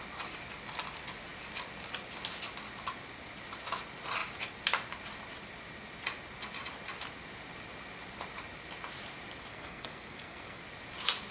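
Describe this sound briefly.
Sheets of origami paper crinkling and rustling as folded units are tucked and slotted into a modular kusudama ball.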